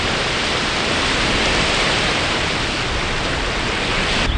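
Steady rushing hiss of falling water, which cuts off abruptly near the end.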